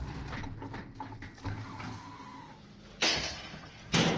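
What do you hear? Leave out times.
Steel cattle alleyway panels and gate rattling and clanking as cattle push through.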